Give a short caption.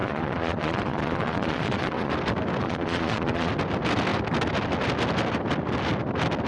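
Loud, steady wind buffeting the phone's microphone through the open window of a moving vehicle, mixed with the vehicle's road noise.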